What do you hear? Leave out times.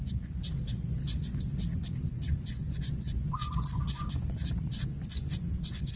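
Kingfisher nestlings in the nest burrow giving a rapid, scratchy, high-pitched ticking without pause.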